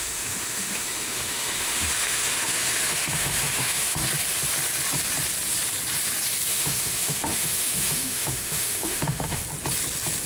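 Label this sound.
frying food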